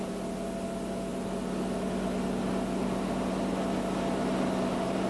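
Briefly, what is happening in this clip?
Hydraulic drive of a gantry crane trolley running.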